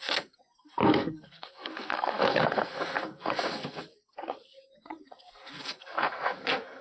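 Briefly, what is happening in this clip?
A paper envelope being torn open and handled.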